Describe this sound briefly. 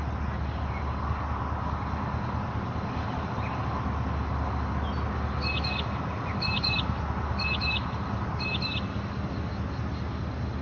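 Steady low hum of idling diesel freight locomotives.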